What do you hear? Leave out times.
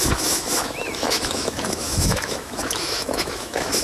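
Footsteps of someone walking on a gravel path at an easy pace.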